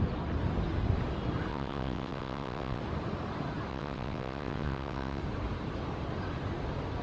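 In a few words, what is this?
jet engine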